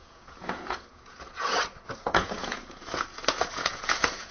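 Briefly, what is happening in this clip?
A sealed hobby box of Upper Deck Goodwin Champions trading card packs being torn open by hand: its wrapping and cardboard tearing and crinkling. A few sharp clicks come first.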